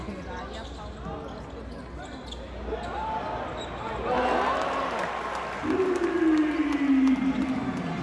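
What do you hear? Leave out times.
Arena crowd noise at a live basketball game: a steady murmur of many voices with a basketball bouncing on the hardwood court.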